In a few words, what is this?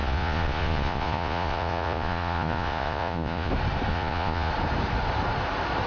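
wind noise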